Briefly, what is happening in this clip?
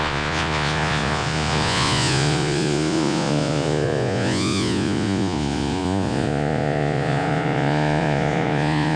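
Subaru rally car's flat-four boxer engine driven hard, its note climbing and falling again and again through throttle and gear changes.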